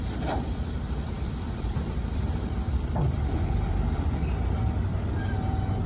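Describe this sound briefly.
Heavy diesel dump truck engines running steadily while the trucks tip their beds.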